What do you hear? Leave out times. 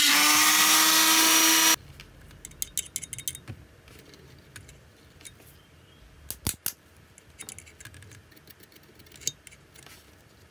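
Dremel rotary tool with a pink grinding stone running against the metal horn body.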